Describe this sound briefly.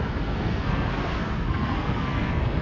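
Wind rumbling over the microphone of a GoPro Hero 7 Black on a moving bicycle, a steady low buffeting, with traffic noise from the slow-moving cars alongside mixed in and a few brief rattles.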